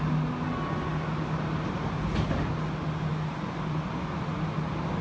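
Steady hum and rumble inside a Montreal Metro AZUR train car, with a single brief knock about halfway through.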